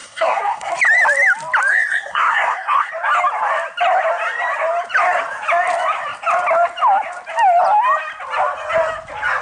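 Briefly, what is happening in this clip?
A pack of beagles baying as they run a cottontail rabbit on its scent trail, many voices overlapping without a break.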